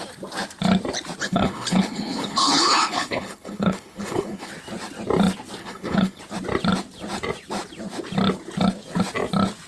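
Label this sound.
pig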